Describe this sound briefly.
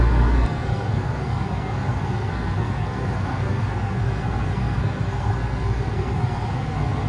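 Steady rumble and hiss inside a ferris wheel's enclosed gondola.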